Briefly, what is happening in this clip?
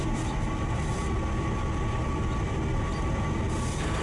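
Cab noise of a JCB 3CX Sitemaster backhoe loader on the move: its diesel engine and drivetrain running steadily, with a heavy low drumming resonance through the cab and a faint steady whine.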